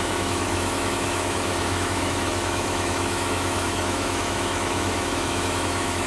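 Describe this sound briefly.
Vapor blaster running continuously: a steady hiss of compressed air and water-abrasive slurry jetting from a 3D-printed plastic nozzle onto a metal part, over a steady machine hum.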